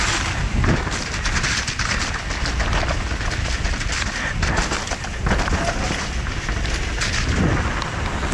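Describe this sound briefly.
Downhill mountain bike running fast over a wet, muddy trail: rumbling wind buffeting on the microphone, tyre noise and frequent knocks and rattles from the bike over bumps.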